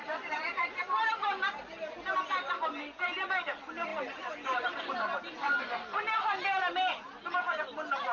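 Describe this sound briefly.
Chatter: several people talking over one another, with no pause.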